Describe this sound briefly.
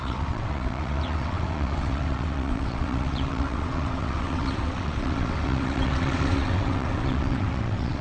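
Outdoor residential street ambience.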